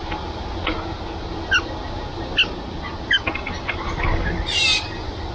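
Blue jay pecking at seed on a wooden table right by the microphone: four sharp taps, the third the loudest, then a brief rustle near the end.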